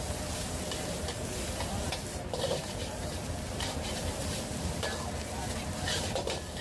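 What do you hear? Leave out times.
Rice sizzling and frying in a hot steel wok while a metal spatula scrapes and clanks against the wok, stirring and tossing the fried rice, with a few louder scrapes spaced irregularly through it.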